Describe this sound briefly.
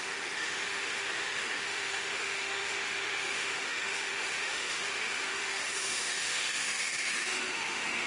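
Thomas washing vacuum cleaner running steadily while its upholstery nozzle extracts over a wet fabric chair seat, its motor hum shifting slightly in pitch now and then. Several brief hissing surges come through.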